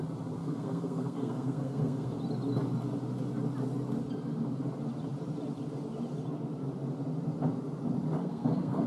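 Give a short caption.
Electric tramcar running along street track, with a steady low hum from its motors and gearing and a few light clicks from the wheels on the rails.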